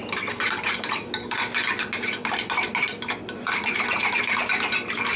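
A spoon stirring a mix of mayonnaise and plain yogurt in a small glass bowl, clinking and scraping against the sides in quick, irregular strokes.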